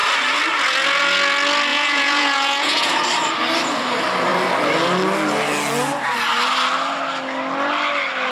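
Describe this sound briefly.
Drift cars' engines revving and tyres squealing as they slide sideways.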